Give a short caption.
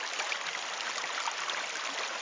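Creek water flowing steadily, an even rush with fine splashing throughout.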